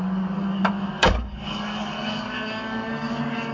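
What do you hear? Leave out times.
Vehicle engine idling with a steady low hum.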